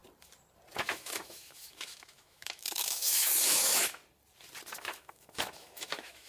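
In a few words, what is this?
paper cutting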